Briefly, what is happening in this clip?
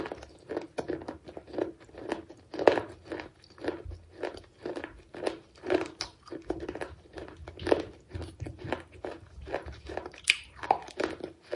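Close-up biting and chewing of brittle baked-clay shards.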